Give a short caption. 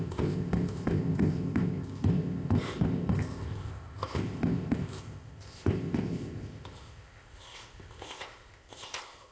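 Rubber mallet tapping a large ceramic floor tile down into its mortar bed, in quick runs of dull taps with short breaks between them.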